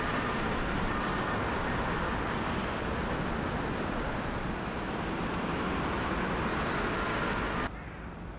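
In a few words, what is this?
traffic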